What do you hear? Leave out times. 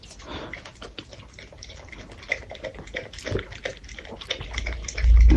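A dog licking and lapping from a paper cup: a run of small, quick wet clicks, growing busier as it goes.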